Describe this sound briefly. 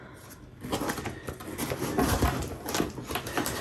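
Cardboard box packing being handled.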